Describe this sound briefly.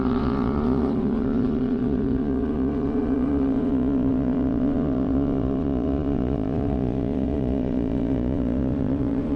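Yamaha YZF-R1M crossplane inline-four engine heard onboard at high revs over wind rush.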